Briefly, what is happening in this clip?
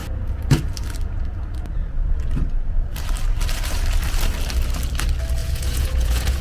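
Thin plastic bag crinkling and rustling as it is handled.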